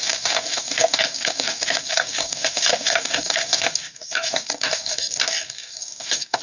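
A metal spoon stirring and scraping dry soft food (grains and seed) mixed with white vinegar inside a stainless steel cup: rapid clinking scrapes that thin out to scattered strokes about halfway through.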